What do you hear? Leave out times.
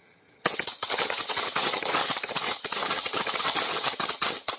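Small category F1 ground fountains.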